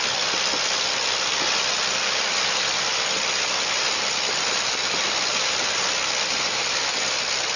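An engine running steadily under a loud, even rushing hiss.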